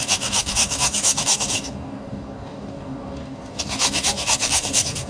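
Garlic cloves grated on a flat stainless steel hand grater: quick rasping strokes of metal teeth scraping through the clove, in two runs with a pause of about two seconds between them.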